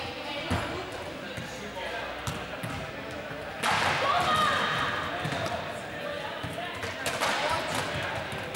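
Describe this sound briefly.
Footballs thudding and bouncing on a sports-hall floor as they are kicked, amid many overlapping voices in a large hall.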